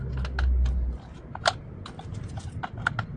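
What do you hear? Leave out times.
Plastic clicks and knocks of a car speaker and its plastic mounting adapter ring being handled.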